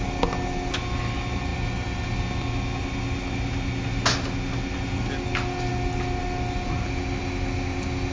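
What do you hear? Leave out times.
Steady mechanical hum made up of several constant tones, like ventilation or machinery running. A few sharp clicks stand out over it.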